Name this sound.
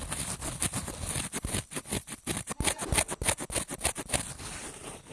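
rubbing noise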